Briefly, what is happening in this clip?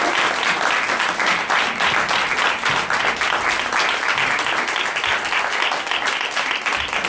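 Audience applause.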